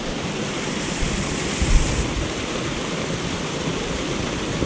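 Steady rushing of a small river waterfall pouring over a stone weir into a pool, with one brief low thump about two seconds in.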